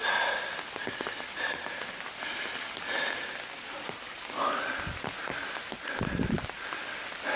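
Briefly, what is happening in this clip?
Footsteps on a rocky mountain trail: shoes clicking and scuffing irregularly on stone and dry leaves over a steady hiss.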